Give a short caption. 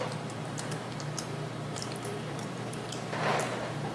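Close-miked mouth sounds of someone chewing soft baked sweet potato: faint wet clicks and smacks over a steady low hum.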